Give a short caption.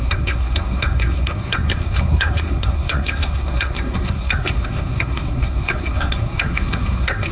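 Lever-action grease gun being pumped.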